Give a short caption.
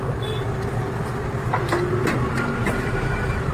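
A hand beating thick gram-flour (besan) batter in a steel bowl.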